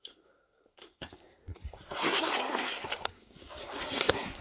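Shallow creek water splashing and sloshing as someone wades in it, with a few light clicks. It starts about two seconds in, is strongest for a second or so, then eases.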